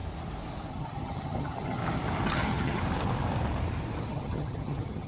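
City street noise, with a vehicle passing that swells to its loudest about two and a half seconds in, where there is one sharp click, then eases off. The sound cuts out abruptly just before the end.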